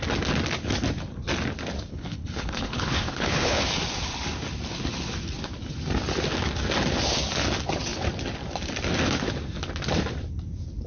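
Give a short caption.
Plastic sack of potting soil crinkling as it is handled and emptied, with the rustle of soil pouring out.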